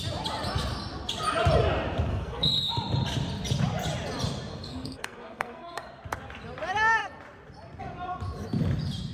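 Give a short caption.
Basketball dribbled on a hardwood gym floor, repeated bounces amid the shouts and calls of players and spectators, echoing in a large gymnasium.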